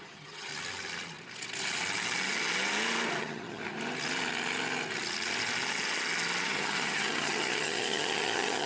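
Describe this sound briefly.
Several demolition-derby cars' engines revving up and down, their pitches rising and falling and overlapping, over a steady noisy background.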